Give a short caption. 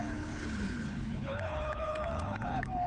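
A drift car's engine revving up and easing back down as the car slides around a cone.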